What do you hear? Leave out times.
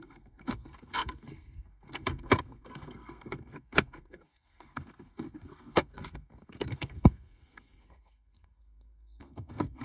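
Handling noise under a car's dashboard: sharp plastic clicks, knocks and scrapes come in bursts as a trim cover is pried off the OBD socket with a plastic pry tool and a fault code reader's plug is fitted.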